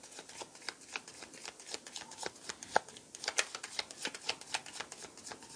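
A deck of tarot cards shuffled overhand, a quick irregular patter of light card slaps and riffles, with one sharper snap about two and a half seconds in.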